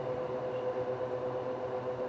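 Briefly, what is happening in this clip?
A steady machine-like hum with a constant tone, unchanged throughout, and a few faint soft ticks here and there.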